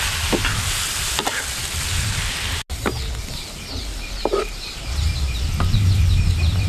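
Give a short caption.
Squid pieces and chopped garlic sizzling in hot oil in a wok, stirred and scraped with a metal spatula.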